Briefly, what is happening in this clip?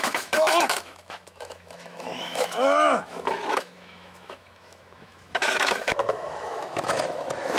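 Skateboard wheels rolling over concrete, with the sharp clacks and knocks of the board hitting the ramp and ground.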